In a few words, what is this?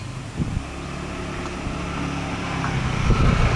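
engine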